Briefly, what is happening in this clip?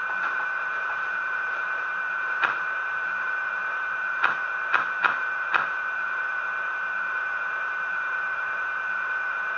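Sound decoder of an H0 model SNCF BB 7200 electric locomotive playing standstill locomotive sounds.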